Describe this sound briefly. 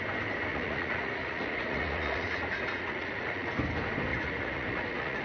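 Tractor engine powering a borewell drilling rig, running steadily and loudly. Three heavy knocks stand out above it.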